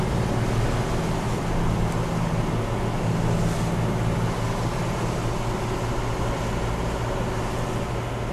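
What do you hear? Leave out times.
Ocean Yachts cockpit motor yacht's engines running steadily underway, a constant low drone, with water rushing along the hull.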